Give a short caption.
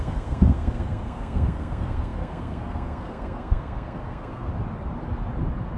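Wind buffeting the camera's microphone outdoors, a steady low rumble.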